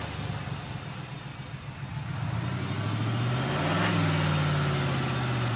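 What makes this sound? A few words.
diesel engine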